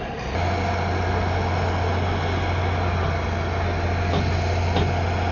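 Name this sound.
diesel engine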